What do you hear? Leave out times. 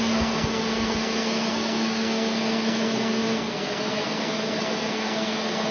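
Bajaj air cooler running: a steady fan-motor hum with air rushing through the front grille.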